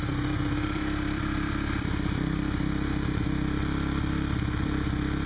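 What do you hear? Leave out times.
Honda CRF450R four-stroke single-cylinder dirt bike engine being kick-started: three loud bursts as it is kicked over.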